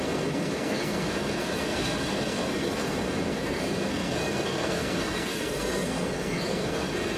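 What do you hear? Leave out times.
Empty freight flat cars rolling past at speed: a steady rumble of steel wheels on the rails with a faint clickety-clack of wheels over rail joints.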